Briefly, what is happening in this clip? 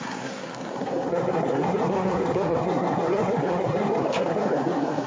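Tractor engine and rotary mower running steadily, heard from inside the cab, while mowing a crop of moha.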